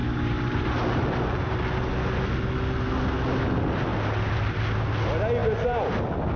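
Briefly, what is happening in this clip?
160 cc motorcycle engine accelerating hard through the gears.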